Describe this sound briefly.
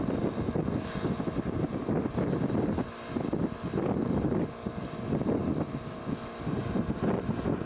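Diesel engine of a railroad track-maintenance machine running steadily, with a constant hum over an uneven low rumble.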